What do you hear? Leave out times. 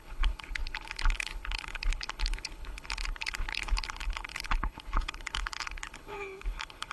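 Crackling and rubbing handling noise from a handheld camera carried at a jog, over regular low thumps of footsteps on a wet trail.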